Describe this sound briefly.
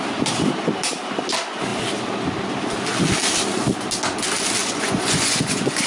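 Metal spatula working cream on a hard work table.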